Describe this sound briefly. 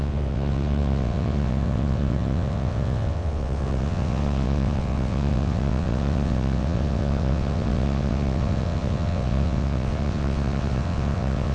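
Yamaha inline-four motorcycle engine running under way at steady revs, over a constant rush of riding noise.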